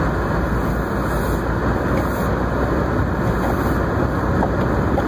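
Steady in-cabin rumble of a car driving on a snow-covered road, engine and tyres on packed snow, with a few faint short ticks near the end.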